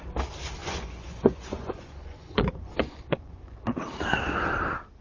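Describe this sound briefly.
Plastic Honda scooter top case being shut: a run of sharp clicks and knocks from its lid and latch.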